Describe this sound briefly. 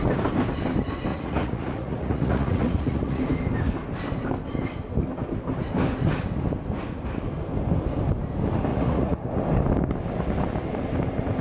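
Passenger train running on the rails, heard from an open carriage window.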